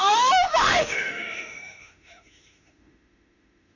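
A woman's loud, excited scream into a close microphone, wavering in pitch for about a second, then trailing off over the next second or so.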